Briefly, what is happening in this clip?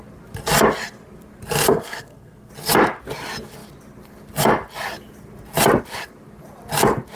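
McCullen Knives S7 Camp Bowie knife, a heavy 8-inch blade a quarter inch thick, chopping a halved onion on a wooden cutting board.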